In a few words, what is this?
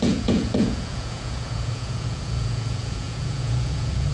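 coffee grinder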